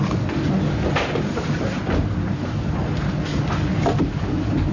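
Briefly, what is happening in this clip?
Rustling and knocking handling noise close to the microphone over a low rumble, with irregular small bumps and no steady rhythm.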